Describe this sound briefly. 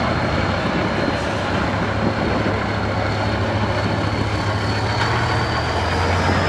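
Tatra 815 trial truck's diesel engine working hard under load as it churns through deep mud.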